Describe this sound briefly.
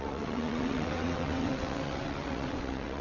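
Road traffic on a busy city street: a steady hum of passing cars and buses.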